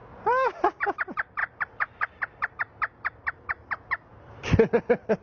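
African grey parrot imitating a hysterical laugh: a rapid run of short notes, each falling in pitch, at about five a second for some three seconds, then a few louder notes near the end.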